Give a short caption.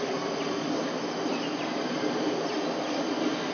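Steady outdoor ambience by a canal: an even, high insect drone over a low, continuous hum, with a few faint short chirps.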